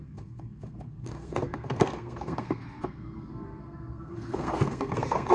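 Plastic blister pack on a cardboard backing card being handled and turned over in the hands: crinkling, clicking and tapping in two clusters, about one and a half seconds in and again about four and a half seconds in.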